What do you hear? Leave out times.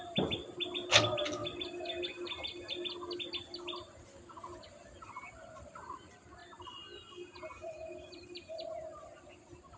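Birds chirping and calling.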